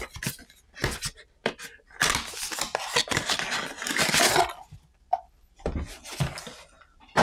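Cardboard box being handled and opened: a few short knocks and rustles, then a long scraping slide of card as the contents are pulled out, followed by lighter handling noises.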